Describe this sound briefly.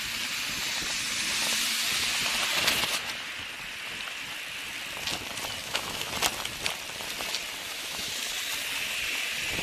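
Steady wind and tyre hiss from riding a bicycle, with traffic swelling past several times.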